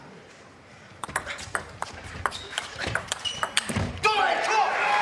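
Table tennis ball clicking off bats and table in a quick rally of a dozen or so hits, starting about a second in after a short quiet. Near the end the point finishes and the crowd breaks into cheers and rising applause.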